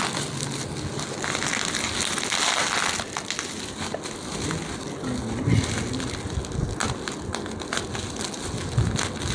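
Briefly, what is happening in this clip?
Plastic bubble wrap crinkling and rustling as hands unwrap and pull it apart, in irregular spells of sharp crackles.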